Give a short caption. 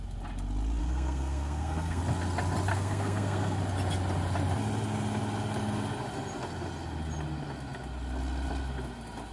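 Caterpillar D6R XL bulldozer's diesel engine working under load.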